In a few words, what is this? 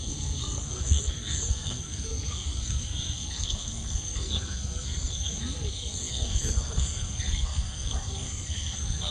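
cricket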